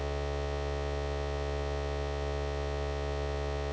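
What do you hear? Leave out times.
Steady electrical hum: a low drone with several steady higher tones above it, unchanging throughout.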